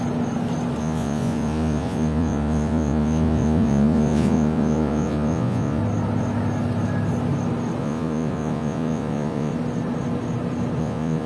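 A cricket chirping evenly, about three high chirps a second, over a steady low room hum.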